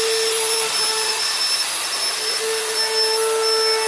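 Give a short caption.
Handheld plunge router running at a steady high speed as it is pushed along a radius-jig sled, cutting a 10-inch radius into a Blackwood Tek fretboard.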